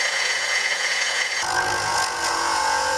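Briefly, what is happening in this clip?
A bandsaw blade cutting through a steel hammer head, heard in several cut-together stretches.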